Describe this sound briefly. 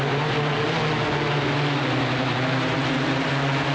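Propellers of a large multirotor flying-car prototype hovering, a loud steady drone with a strong low hum.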